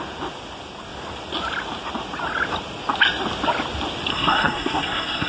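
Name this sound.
chicken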